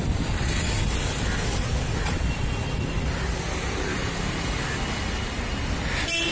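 Steady, low street traffic noise from passing road vehicles, with a click a couple of seconds in and a short high-pitched beep near the end.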